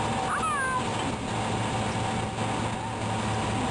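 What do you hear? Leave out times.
Outdoor camcorder sound playing with the video clip: steady background hiss and hum.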